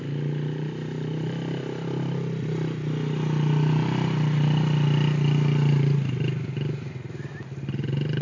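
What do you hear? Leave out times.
Yamaha TT-R50 mini dirt bike's small single-cylinder four-stroke engine running as the bike is ridden around at low speed.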